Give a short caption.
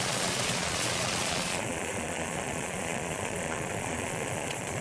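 A small waterfall cascading over boulders into a rock pool, a steady, even rush of water.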